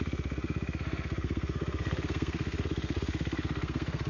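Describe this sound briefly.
Enduro dirt bike engine idling steadily close to the microphone, with an even, rapid pulse.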